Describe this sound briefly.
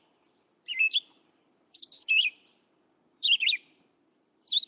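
Red-eyed vireo singing.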